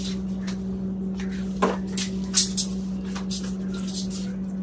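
Tent pole sections clicking and clacking together as a dome shelter's poles are put together, a few sharp knocks, the loudest about two and a half seconds in. A steady low hum runs underneath.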